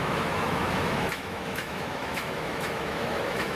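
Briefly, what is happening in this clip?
Freight train passing: a PKP Cargo ET42 electric locomotive hauling a long string of hopper wagons, first a steady running noise with a faint hum.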